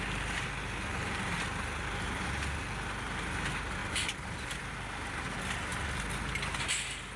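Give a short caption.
John Deere tractor engine running under load while pulling a John Deere 214T small square baler that is baling hay, with scattered clicks and knocks from the baler.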